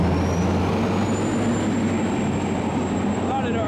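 A heavy road vehicle passing close by: a loud, steady engine rumble with a thin high whine that rises over the first second, holds, and falls away near the end.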